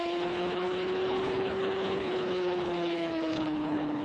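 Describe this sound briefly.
A Honda CBR600RR's inline-four engine is held at high revs under racing load. Its pitch climbs and falls slowly several times.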